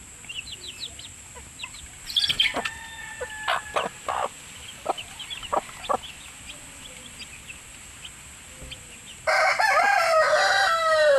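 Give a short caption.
Chicks peeping with short high cheeps and a hen clucking now and then.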